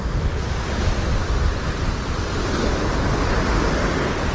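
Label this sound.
ocean waves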